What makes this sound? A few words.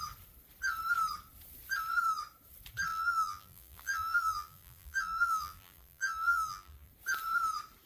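animal call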